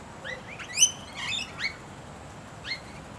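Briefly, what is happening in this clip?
Wild birds calling in a tree.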